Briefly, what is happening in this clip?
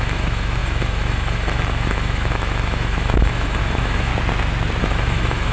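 Old cine film soundtrack running with no programme sound: a steady hiss broken by pops and crackles.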